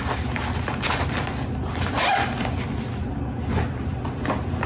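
Zipper on a padded fabric carry bag being pulled open, with rustling and handling of the bag's fabric; the loudest rasp comes about halfway through.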